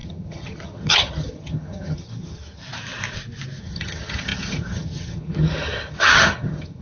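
Rustling and scraping handling noises as a plastic over-ear gaming headset is pulled on and pressed down over the head, with three short louder scrapes, the loudest about six seconds in.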